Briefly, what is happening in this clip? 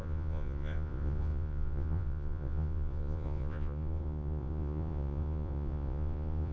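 Steady low rumble of a car's tyres and engine cruising at highway speed, heard from inside the moving car.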